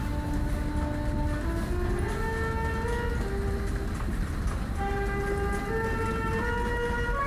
Montreal: Bonaventure Metro to Centre Bell - Bonaventure Metro to Centre Bell
equipment used: Ipod Nano with Belkin TuneTalk
Up the escalators towards Centre Bell